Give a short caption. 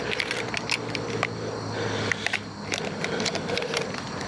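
Irregular clicks and light rattles of handling while a bass is weighed on a fish scale, over a low steady hum.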